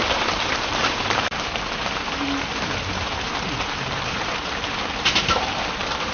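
Steady rain on the fabric of a one-touch tent, heard from inside. A short cluster of light clicks comes about five seconds in.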